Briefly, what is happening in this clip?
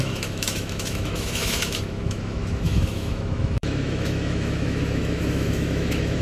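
Steady hum of a kitchen appliance's motor or fan.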